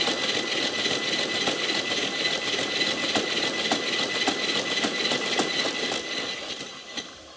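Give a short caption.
Honda ASIMO humanoid robot's electric joint motors whirring as it walks and runs, a steady high whine over hiss.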